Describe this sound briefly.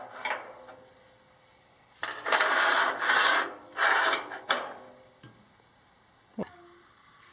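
An OSB board scraping and rubbing against aluminium tube framing as it is shifted into place.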